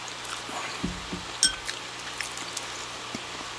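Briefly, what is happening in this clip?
Person sipping through a straw from a glass and swallowing.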